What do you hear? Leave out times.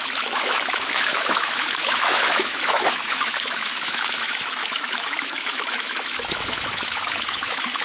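Creek water flowing and trickling steadily.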